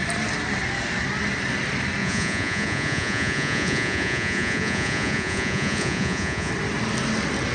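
Four-car OSCAR (H set) electric multiple unit accelerating away from the platform: steady running noise of motors and wheels with a faint whine that rises slowly in pitch.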